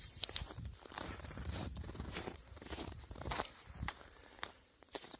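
Bare feet running on snow: a quick, uneven run of soft footfalls. The steps thin out and the sound grows quieter about four seconds in.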